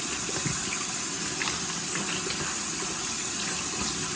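Bathroom sink tap running steadily, water pouring into the basin during a rinse after tooth brushing.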